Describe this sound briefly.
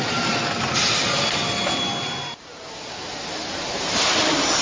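Car assembly-line noise: a steady hiss of machinery with a few sharp clunks and knocks.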